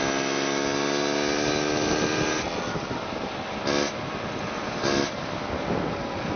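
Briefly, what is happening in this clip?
Small vintage Piaggio two-stroke scooter engine running under way, its pitch climbing in long rising glides as it accelerates.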